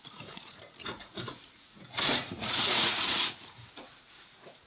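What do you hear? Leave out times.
Plastic bread bag crinkling and rustling in several bursts as it is handled.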